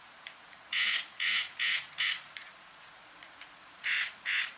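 Small toy-car DC motor and plastic gearbox whirring in short spurts, four quick spurts and then four more, as a ground jumper lead is touched briefly to the motor-driver pads on the circuit board.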